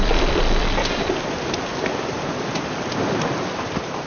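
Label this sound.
rain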